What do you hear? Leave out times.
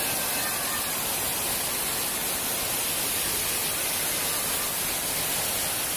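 Heavy rain pouring onto a concrete yard and puddled ground, a steady dense hiss of falling and splashing water.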